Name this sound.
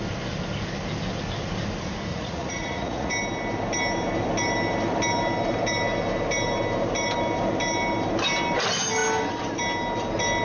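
locomotive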